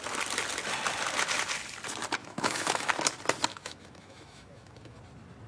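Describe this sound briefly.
Paper crinkling and rustling in irregular bursts.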